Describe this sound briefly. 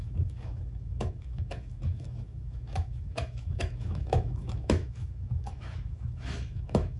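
A German shorthaired pointer chewing an air-dried, hair-on pig foot.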